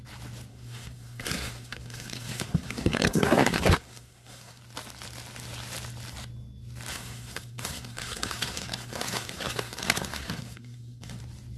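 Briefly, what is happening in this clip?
Plastic-backed adult diaper crinkling and rustling as hands squeeze and handle it, in irregular bursts.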